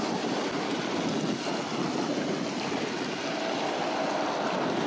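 Steady, even rushing roar of the approaching Boeing 777-300ER's GE90-115B turbofans, heard from a few kilometres off on final approach, mixed with wind on the microphone.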